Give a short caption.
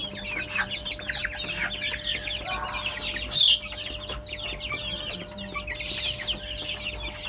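A brood of young chicks peeping continuously, a dense chorus of many short, high calls.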